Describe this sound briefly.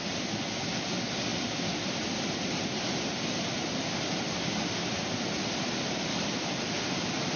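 Waterfall running hard, the creek pouring over a sandstone ledge into a pool.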